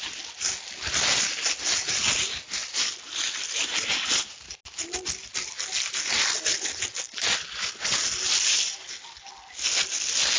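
Woven plastic rice sack rustling and crinkling as a hand grips and folds its mouth, in irregular scraping strokes, with one sharp crackle about two-thirds of the way in.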